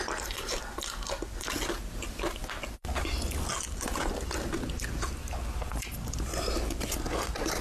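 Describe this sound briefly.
Soft pink ice coated in milk powder being bitten and chewed close up: a dense, continuous run of small crunches and crackles.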